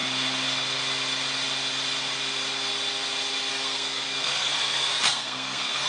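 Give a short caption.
Angle grinder switched on and running at full speed with a steady hum and high whine.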